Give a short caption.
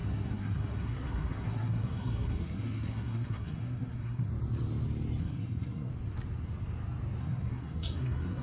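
Road traffic with motorcycles passing along a dirt road, heard as a steady low rumble.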